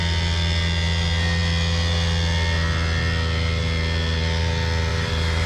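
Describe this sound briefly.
Small 49cc two-stroke single-cylinder petrol engine of a mini dirt bike running while it is ridden, a steady droning note at an even throttle.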